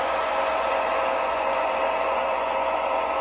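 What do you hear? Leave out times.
HO scale model diesel locomotives running on the track: a steady mechanical hum with several held tones, from the motors and wheels on the rails.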